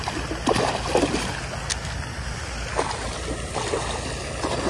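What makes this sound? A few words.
fish splashing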